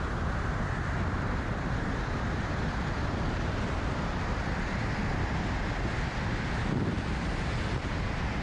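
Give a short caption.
Wingsuit flight: loud, steady wind rushing over the GoPro's microphone at flying speed.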